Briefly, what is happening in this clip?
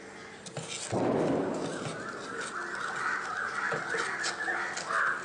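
Wooden spatula stirring hot jaggery syrup in a stainless steel pot.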